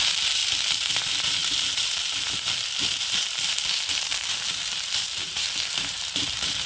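Dosa frying on a hot tawa, a steady sizzle with light crackling, just after being flipped onto its ghee-coated side with moringa and curry leaves.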